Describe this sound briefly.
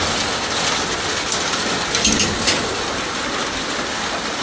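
Steady rain falling, an even hiss at a constant level.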